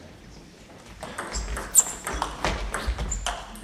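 Table tennis rally: a run of sharp clicks from the ball striking rackets and the table, starting about a second in, the loudest hits at about two seconds and near the end.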